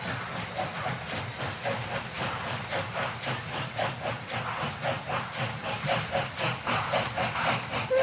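Steam locomotive working a train, its exhaust chuffing in a quick, even rhythm over the low rumble of the train. Near the end its whistle starts, one steady note.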